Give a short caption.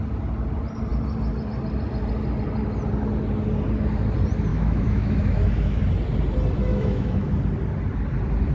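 Road traffic on a city avenue: cars and motorcycles passing.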